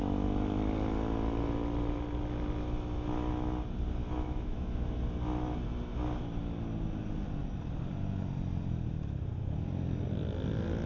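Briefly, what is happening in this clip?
Yamaha WR155R's single-cylinder engine running under way, its revs rising and falling with the ride.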